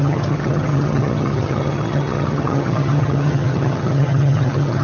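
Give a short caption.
Onion-masala gravy bubbling at a boil in a wide pan, a steady hiss with small scattered pops and a low hum beneath.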